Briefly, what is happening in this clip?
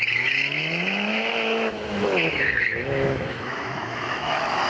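A succession of rally cars, a Citroën Saxo, a Mitsubishi Lancer Evolution and a Fiat Seicento, driven hard one after another, with engine notes rising and falling as the throttle is worked and gears change. Tyre squeal comes and goes.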